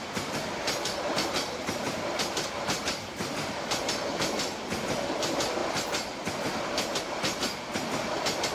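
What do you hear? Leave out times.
Diesel locomotive passing close by.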